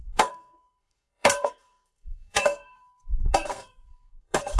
Sound effects > Objects / House appliances
Clang audio
I banged on metal for bit to get different sounds sorry if there's any problems